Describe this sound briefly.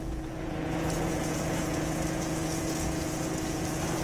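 Insulation vacuum machine running with a fast low pulsing beat.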